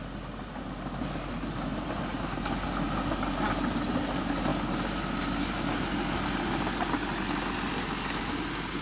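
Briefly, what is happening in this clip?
Steady engine running sound for a toy RC crawler bulldozer.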